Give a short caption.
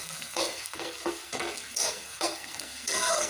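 Pigeon meat and potato pieces frying in hot oil in a kadai, sizzling steadily while a wooden spatula stirs and scrapes the pan.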